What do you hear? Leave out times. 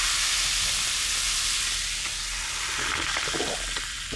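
Coca-Cola poured from a plastic bottle over ice into a glass jar.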